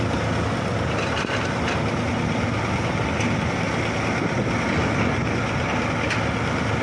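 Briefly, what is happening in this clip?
Large hydraulic excavator's diesel engine running steadily as the machine digs wet mud out of a pit.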